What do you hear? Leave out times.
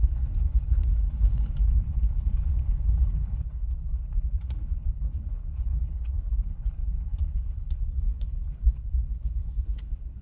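Car engine idling steadily, heard from inside the cabin.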